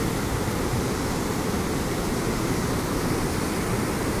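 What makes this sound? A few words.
weir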